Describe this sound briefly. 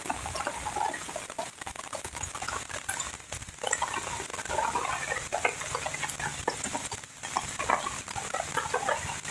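Steady rain falling on a canal and wet vegetation, with many short, overlapping animal calls throughout and a steady high hiss.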